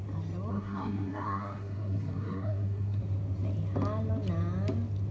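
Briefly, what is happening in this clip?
An indistinct voice in short phrases over a steady low hum.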